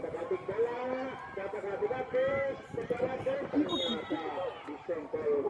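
People talking and calling out, speech running on through the whole stretch.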